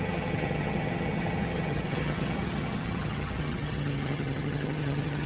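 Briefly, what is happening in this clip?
Mahindra compact tractor's diesel engine running steadily, heard from the operator's seat, with an even low drone.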